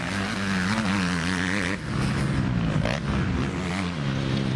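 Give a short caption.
Several motocross dirt bike engines revving, the buzzing pitch of each climbing and falling back as the riders open and close the throttle, with more than one bike heard at once.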